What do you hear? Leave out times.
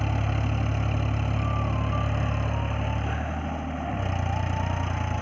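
Sonalika tractor's diesel engine running steadily as the tractor works in deep mud.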